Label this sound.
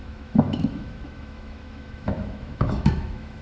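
metal clanking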